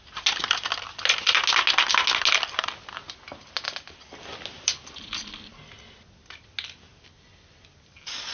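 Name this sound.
spray can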